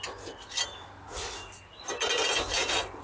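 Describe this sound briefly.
Metal hand tools scraping and clicking against the front brake caliper parts of a Suzuki LT250S quad: a series of short, faint scrapes and knocks.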